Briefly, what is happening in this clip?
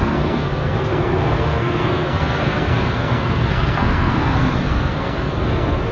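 A train passing close by: a steady rumble of wheels on the track, with a low drone running through it.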